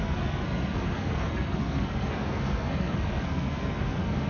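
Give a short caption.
Steady low rumble and rush of air inside an Airbus A320-231 cockpit in flight: airflow over the nose and the jet engines' noise.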